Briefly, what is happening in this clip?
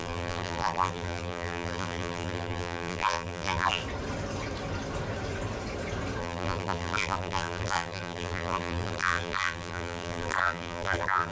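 Water splashing and dripping in a small plastic tub as hands hold a struggling cichlid in an aquarium net.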